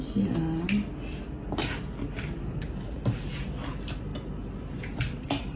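Several scattered sharp clicks and light taps, a few seconds apart, over low room noise.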